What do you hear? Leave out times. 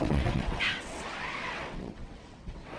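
Mattress being lowered and settled onto a wooden bed frame.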